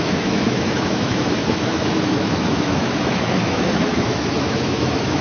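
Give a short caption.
Waterfall: a steady rush of falling water.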